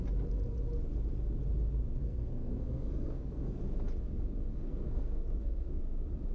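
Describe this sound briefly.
Steady heavy wind rumble on the microphone of a camera moving along a paved road, with road noise underneath. A faint tone slowly rises and falls in pitch.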